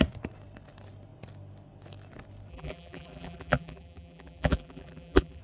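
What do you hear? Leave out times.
Handling noise.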